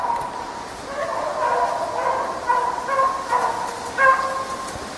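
A pack of beagles baying on a snowshoe hare's track, several long drawn-out howls overlapping one another: the hounds are running the hare.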